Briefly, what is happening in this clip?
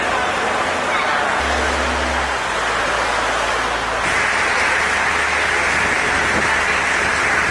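Steady noisy rush aboard a moving public transport boat on a river, over a low engine drone.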